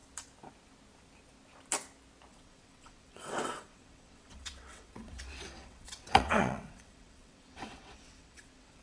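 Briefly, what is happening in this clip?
Close-up eating sounds of a man working through black-bean-sauce noodles (ganjjajang): wet chewing and slurps in scattered bursts, with a few short sharp clicks between them.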